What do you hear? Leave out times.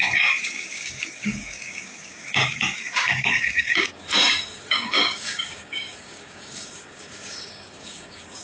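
Kitchen knife slicing Chinese sausage on a ceramic plate: the blade knocks and clinks against the plate in irregular taps, with a few louder clinks.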